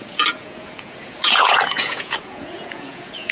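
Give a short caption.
Spatula and bowl clinking and scraping against a metal kadai as mustard paste is scraped into a simmering vegetable curry.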